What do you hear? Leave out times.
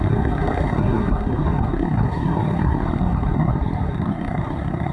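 Steady low rumble of a bicycle being ridden over city pavement, picked up by a camera mounted on the bike, with a few sharp knocks along the way.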